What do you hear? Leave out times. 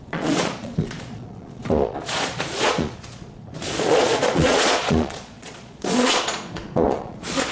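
Clear plastic shrink wrap being pulled off its roll and laid out, crackling and rustling in repeated bursts, with a few dull knocks of the roll against the wooden table top.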